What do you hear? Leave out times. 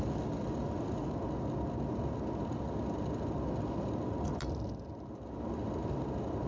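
Steady engine and road noise heard from inside a moving car's cabin.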